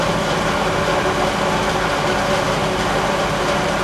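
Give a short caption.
A steady mechanical hum with several steady tones running through it, a little stronger in the bass late on.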